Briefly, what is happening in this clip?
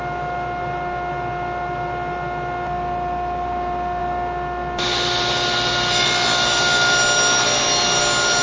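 Table saw running, its blade ripping a board fed through with a push block.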